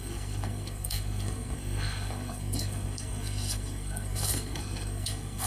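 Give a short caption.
Close-up eating sounds: soft chewing and fingers mixing rice on a plate, with scattered small clicks and smacks.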